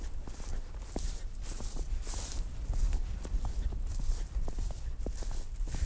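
Footsteps crunching and swishing through tall dry grass and a thin layer of snow at a steady walking pace, over a constant low rumble.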